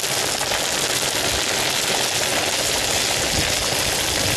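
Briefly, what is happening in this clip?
Molten copper poured from a crucible into sand moulds, with a steady hiss and fine crackling as the metal fills the cavities and bubbles in the sand.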